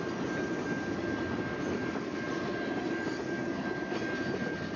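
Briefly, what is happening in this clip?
Freight cars of a manifest train rolling past close by, a steady rumble and clatter of steel wheels on the rails. A thin, steady high-pitched tone runs through it.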